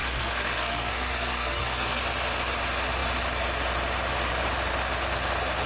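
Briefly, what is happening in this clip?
Massey Ferguson tractor's diesel engine running steadily, with a strong low drone.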